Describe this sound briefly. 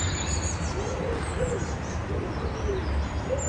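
Canada goose goslings peeping in short high downward chirps.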